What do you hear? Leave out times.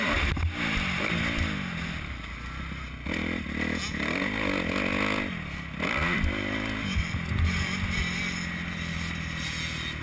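Kawasaki KX250F four-stroke single-cylinder motocross engine revving up and down as the bike is ridden, its pitch rising and falling again and again.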